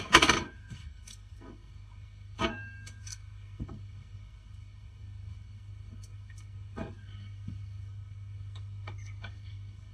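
White ceramic dishes clattering and clinking as they are set down and moved on a stainless steel counter, with a short cluster of strikes just after the start and another ringing clink a few seconds later. After that there are only light clicks from handling onion rings on the plate, over a steady low hum.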